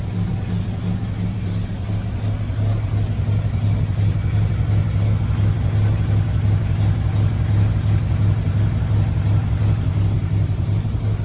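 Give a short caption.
1951 Bentley's inlet-over-exhaust straight-six engine on a cold start.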